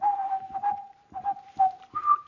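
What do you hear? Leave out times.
Airedale Terrier puppy whining: a string of short, steady, high whines.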